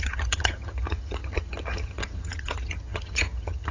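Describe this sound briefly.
Close-miked eating of whole raw shrimp in a chili oil marinade: biting and chewing, with many small clicks and several louder crunches of shell scattered through. A steady low electrical hum runs underneath.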